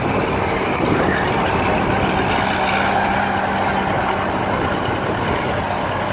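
Antique farm tractor engine running at a steady speed, an even low engine hum.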